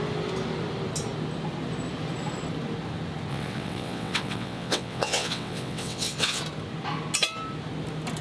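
Metal utensils clinking and tapping against a metal egg-cake mold and pots, a cluster of sharp clinks in the second half over a steady background hum.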